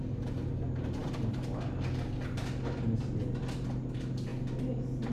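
Kitchen food-preparation noise: scattered irregular knocks and clinks over a steady low hum.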